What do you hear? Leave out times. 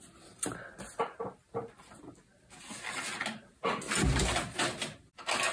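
Steel parts of an over-and-under shotgun's trigger mechanism being handled in the fingers: scattered metal clicks and rubbing.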